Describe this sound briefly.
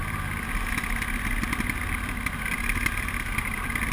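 Honda Africa Twin's parallel-twin engine running steadily under way on a dirt trail, heard from the rider's helmet.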